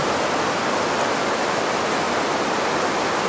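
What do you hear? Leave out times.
Steady rushing of fast-flowing mountain stream water.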